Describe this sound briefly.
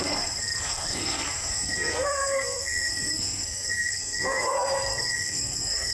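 Footsteps swishing and crunching through tall grass at a walking pace, over a steady chorus of night crickets.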